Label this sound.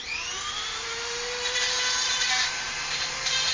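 grinder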